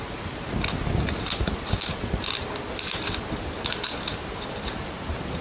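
A Derwent Lightfast coloured pencil being twisted in a Jakar Trio hand-held sharpener. The blade shaves the wood in a run of short, irregular scraping strokes, starting about half a second in and stopping about four and a half seconds in.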